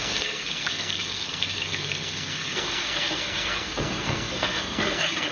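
Sliced onions sizzling as they fry in hot oil in a large aluminium pot. From about three and a half seconds in, a long metal ladle stirs and scrapes against the pot.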